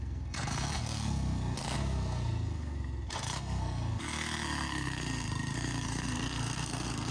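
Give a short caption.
Single-cylinder motorcycle engines revving hard.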